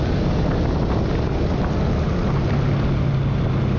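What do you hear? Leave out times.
Small motorcycle engines running at trail-riding speed.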